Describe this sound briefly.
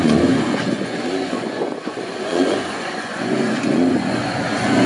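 Suzuki Samurai 4x4's engine revving up and down in repeated blips as it crawls over a dirt mound.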